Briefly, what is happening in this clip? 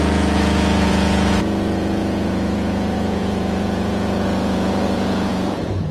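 Chevrolet 327 small-block V8 running under load on an engine dynamometer during a dyno pull.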